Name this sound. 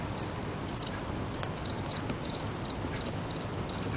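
cricket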